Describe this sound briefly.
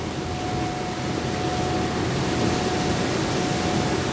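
N/S Car Dealer 5T car wash running: tall cloth wash brushes spinning with water spray, under a steady motor whine.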